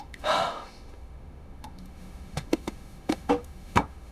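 A short breathy sigh, then footsteps on a hard floor: a few irregular clicks and knocks, the loudest about four seconds in, over a low steady room hum.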